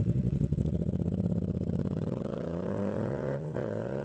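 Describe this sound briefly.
Yamaha FZ-07 (MT-07) 689 cc parallel-twin engine idling.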